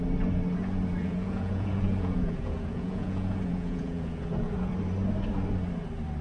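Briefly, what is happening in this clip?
All-terrain vehicle's engine running at a steady pitch while driving over snow-covered lake ice, heard inside the cab as a loud drone with low rumble and a few faint knocks.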